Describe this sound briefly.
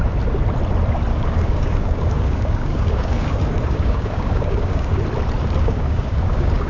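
Creek water running steadily over a streambed, an even rushing noise with a heavy low rumble.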